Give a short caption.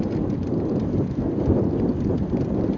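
Wind buffeting the microphone of a camera carried on a moving bicycle, an uneven low rumble mixed with tyre and road noise.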